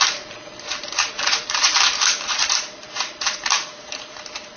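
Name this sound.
Rubik's cube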